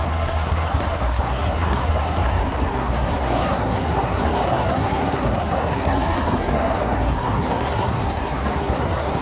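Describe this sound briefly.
Shallow creek water flowing steadily, churning through a swirling eddy and around a mossy stump.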